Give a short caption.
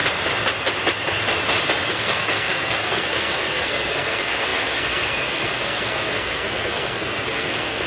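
CN double-stack intermodal freight train rolling steadily past: the constant rumble and rattle of loaded container well cars, with the clickety-clack of wheels over rail joints.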